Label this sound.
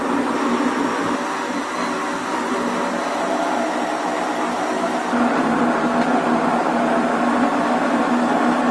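blender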